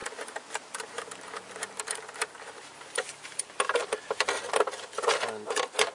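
Ratchet wrench clicking rapidly as the Torx bolts holding an engine cover are turned out, mixed with small knocks of tool and gloved hands on the cover. The clicking grows denser and louder about three and a half seconds in.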